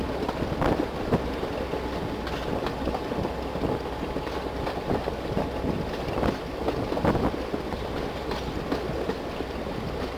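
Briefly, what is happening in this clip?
Passenger train running at speed, heard from an open coach window: a loud, steady rush of wind on the microphone, with the wheels clicking and clattering irregularly over the track.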